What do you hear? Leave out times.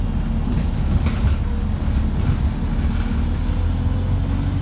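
Alexander Dennis Enviro350H hybrid bus heard from inside while driving.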